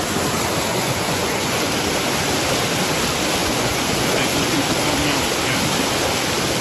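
Fast mountain stream rushing steadily over boulders and small rapids.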